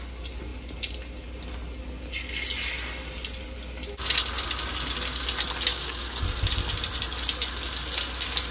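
Hot oil sizzling and crackling around coated chicken pieces in a steel karahi. About three and a half seconds in it turns suddenly louder and busier, with dense spitting, as more chicken pieces go into the oil.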